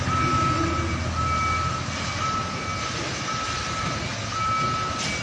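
Reversing alarm on a Mitsubishi Fuso container truck beeping about once a second, over its diesel engine running low.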